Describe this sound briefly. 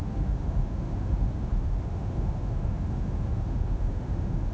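Steady low rumble of tyre and road noise inside the cabin of a Tesla Model S 85D cruising at about 60 mph, with no engine sound.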